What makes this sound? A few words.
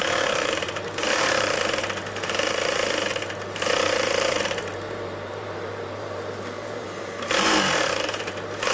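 sewing machine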